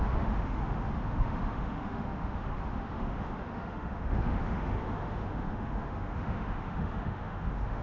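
Steady hum of road traffic from a busy road, rising and falling slightly as vehicles pass.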